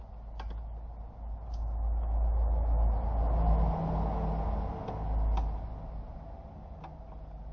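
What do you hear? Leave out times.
Plastic trim creaking and rubbing as hands work at the cowl panel under the windshield, with a few sharp scattered clicks, over a steady low hum.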